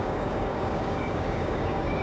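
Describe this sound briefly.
Steady low rumble and hum from a passing oil/chemical tanker's machinery across the water, with small birds chirping now and then.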